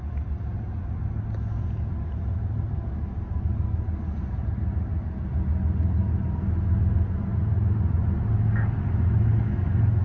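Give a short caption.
Low, steady rumble of diesel locomotive engines, growing gradually louder.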